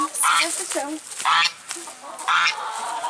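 Poultry calling from the coop: four loud calls, about one a second.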